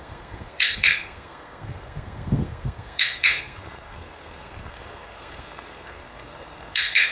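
A hand-held dog-training clicker clicked three times, a few seconds apart, each click a quick press-and-release double snap. Each click marks the dog's correct behaviour, resting its chin on the dice, for a reward.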